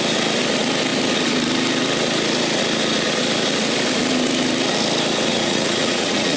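Bolens riding tractor's engine running steadily as it drives along.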